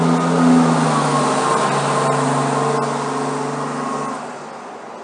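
Diesel engine of a coach bus accelerating away from the curb, loudest about half a second in, then fading as the bus pulls off, mostly gone by about four seconds in.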